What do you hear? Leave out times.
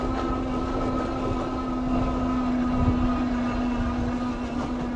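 Aventon Aventure fat-tire e-bike's rear hub motor giving a steady whine under power on a climb, over the rushing noise of the fat tyres rolling through fresh snow and wind. A few light clicks sound through it.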